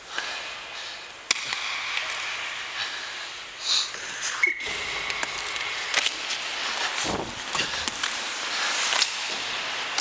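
Hockey game play: skates scraping and several sharp clacks and knocks of sticks, puck and boards, with a brief steady high tone about four and a half seconds in.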